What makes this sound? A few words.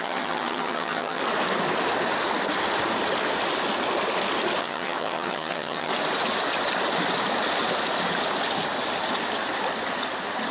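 river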